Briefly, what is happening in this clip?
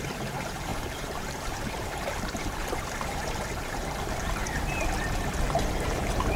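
Steady rushing outdoor ambience with a low rumble underneath, and faint short high chirps scattered through it.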